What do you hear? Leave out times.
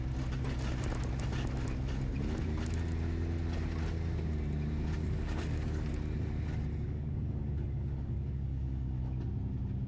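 Side-by-side UTV engine running on a trail ride.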